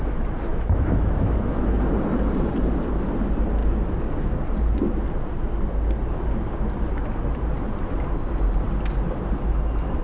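Steady low rumble of wind buffeting the microphone, with faint scattered crackles of soil and roots being handled.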